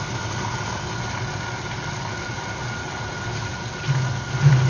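Black tea bubbling at a rolling boil in a pot on a gas burner turned up to full flame, over a steady rushing hiss. A brief low hum rises about four seconds in.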